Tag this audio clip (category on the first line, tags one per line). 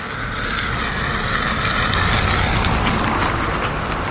Soundscapes > Urban
Car
passing
studded
tires